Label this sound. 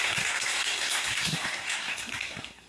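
applause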